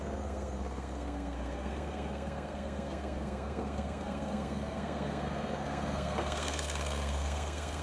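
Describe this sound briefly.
Diesel engine of a Caterpillar tracked hydraulic excavator running steadily as it digs and loads soil.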